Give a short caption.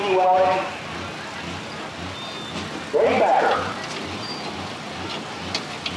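An announcer talking in several short spells over the steady, low idle of a super stock pulling tractor's engine.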